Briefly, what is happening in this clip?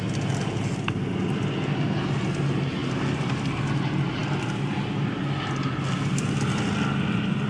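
Steady road and engine rumble of a moving car.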